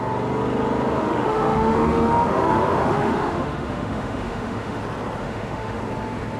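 1967 Corvette's L79 327 V8 accelerating, its pitch rising steadily for about three and a half seconds, then running steadily and a little quieter. The sound cuts off suddenly just before the end.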